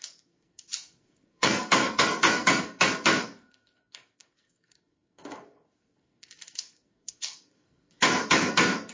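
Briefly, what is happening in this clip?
Weihrauch HW94 blank-firing pistol.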